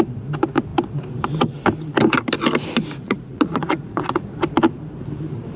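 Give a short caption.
Screwdriver working the mounting screws of a Jeep Grand Cherokee WJ's blower motor module under the dash: irregular sharp clicks and scrapes of metal on plastic, over a steady low hum.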